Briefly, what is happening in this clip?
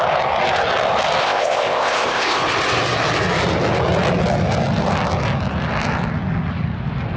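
A jet fighter making a low pass.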